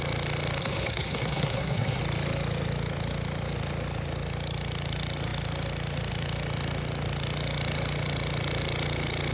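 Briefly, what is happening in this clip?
Gas snow blower engine running steadily at a constant speed, with a thin steady whine above it, as the machine is pushed through snow.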